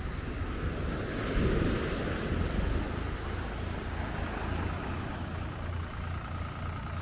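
Tractor engine running steadily, driving a rope winch that hauls a beach seine net in from the sea. About one and a half seconds in, a louder rushing noise rises over it for a second or so.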